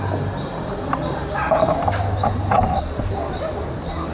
San Jacinto de Buena Fe, Ecuador - Talking with friends: At night on the roof.
Having some beers with friends, you can hear the night ambiance and mood of the typical ecuadorian coast town.
1 March